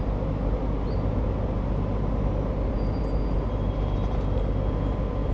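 Steady low rushing outdoor noise, with a few faint short high chirps over it.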